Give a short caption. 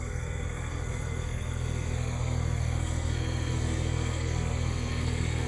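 Kubota KX015-4 mini excavator's diesel engine running steadily.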